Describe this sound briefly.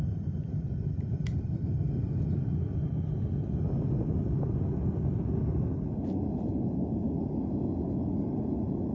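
Propane furnace burner lighting with a sharp pop.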